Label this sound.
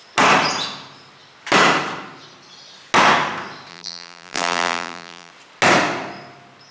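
ball bounce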